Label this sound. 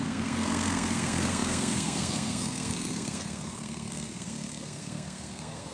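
go-kart engine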